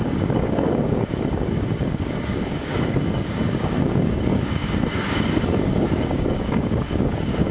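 Boeing 747-400's four turbofan engines running at high thrust for departure: a steady rushing jet noise with a thin high whine over it.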